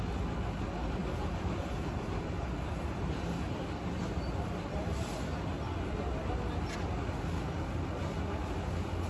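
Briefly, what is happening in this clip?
Steady outdoor city noise with a heavy, fluctuating low rumble, like wind on the microphone over traffic, with a few light clicks of a fork on a plate.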